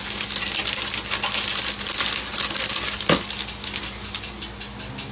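Clear plastic bag crinkling and rustling as plastic model-kit sprues inside it are handled, with one light knock about three seconds in; the crinkling then thins to faint ticks.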